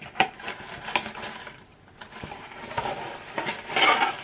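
A cardboard beauty subscription box and its wrapping being opened and handled by hand. There is rustling, with several sharp taps and clicks, and the rustling is loudest near the end.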